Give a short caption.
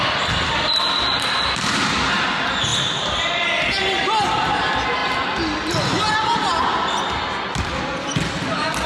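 Indoor volleyball game: players' voices calling out over repeated hits of the volleyball and its bounces on the wooden gym floor, echoing in the large hall.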